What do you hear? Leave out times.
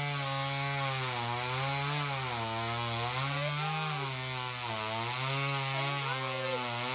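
Chainsaw cutting through a tree trunk, its pitch dipping and rising under load.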